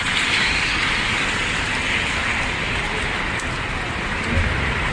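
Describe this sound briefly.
Steady downpour falling on an umbrella overhead and on the wet pavement, an even hiss of rain.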